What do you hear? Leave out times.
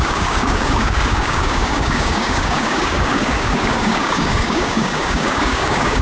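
Steady rush of running stream water.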